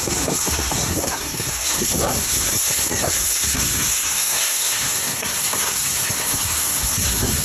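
Water running from an outdoor tap onto a plastic water-tank filter basket as it is rinsed and rubbed clean by hand, a steady hiss, with several dull bumps from the filter being handled.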